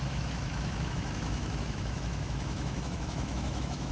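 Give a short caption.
Engines of a slow line of show cars, hot rods and a pickup truck rolling past at low speed, a steady low engine rumble.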